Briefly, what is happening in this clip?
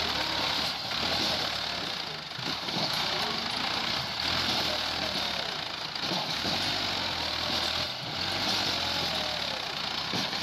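Massey Ferguson tractor diesel engines straining under a heavy load, pulling and pushing a trolley heaped with soil.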